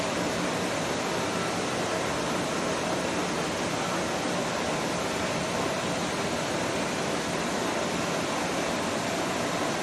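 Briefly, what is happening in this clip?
Large milling machine running, a steady, even hiss and hum that doesn't change.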